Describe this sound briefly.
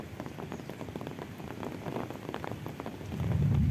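Steady rain falling on a paved road, puddles and foliage, with many close drop hits.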